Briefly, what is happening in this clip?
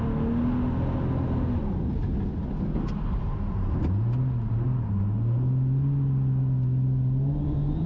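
Toyota JZX100 Mark II's straight-six engine heard from inside the cabin, revs rising and falling over and over through the drift, with a few quick sharp rev swoops.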